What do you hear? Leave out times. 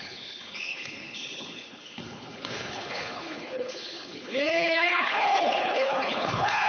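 A handball bouncing on a sports hall's wooden floor amid players' calls and shouts, echoing in the hall.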